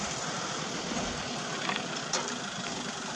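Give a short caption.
Heavy diesel engines running steadily: a CAT 320D2 hydraulic excavator working as it digs and loads dirt into a dump truck, with the trucks' engines idling alongside.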